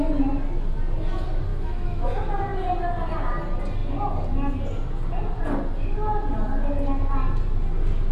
yokohama, colette mare, sale
Inside the shopping mall called colette mare. The sounds of different japanese female voices offering products and people who are shopping.
international city scapes - topographic field recordings and social ambiences
Japan